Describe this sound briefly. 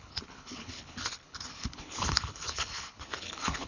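A sheet of A5 copy paper being folded and creased by hand, with irregular scratchy rustling and crinkling as fingers press and run along the folds.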